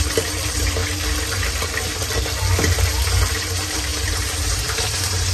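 A pot of squash soup boiling on the stove, a steady bubbling over a low rumble, with a short sharp knock right at the start.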